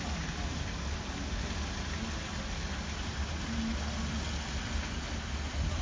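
Outdoor ambience dominated by wind buffeting the microphone: a steady low rumble with a constant hiss over it.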